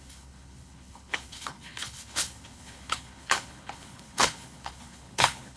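Irregular sharp clicks and knocks, about nine of them and the loudest near the middle and end, from a newly assembled steel-frame flat weight bench as a person sits on it and shifts his weight on the pad.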